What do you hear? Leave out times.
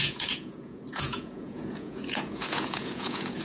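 Lined notebook paper tearing and crinkling in short, irregular rips.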